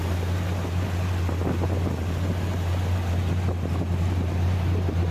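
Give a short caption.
Goodwrench 350 small-block V8 with an Edelbrock four-barrel carburettor idling steadily with the hood open.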